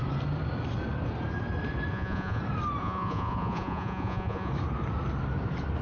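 Emergency-vehicle siren in a slow wail, its pitch rising and falling about once every four seconds, over a steady low background rumble.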